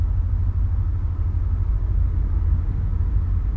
La Creu del Grau, València, Valencia, Spain - train coming out of the tunnel
a deep bass drone is audible long time before the train comes out of the tunnel
recorded with olympus ls-14
March 2016